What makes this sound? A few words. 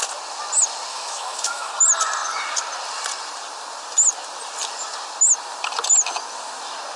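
songbird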